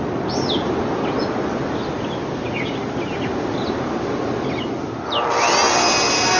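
Steady street ambience with birds chirping now and then. Near the end it gives way to a high whirring like a small motor, with a rising whine, as the surveillance camera comes into shot.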